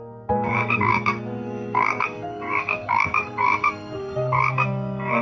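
A frog croaking: a run of short, quick double croaks, about two a second, beginning about half a second in.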